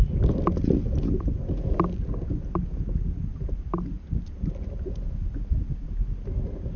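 Wind rumbling on the microphone, with scattered light clicks and taps as fishing tackle and a caught fish are handled. The clicks come more often in the first half.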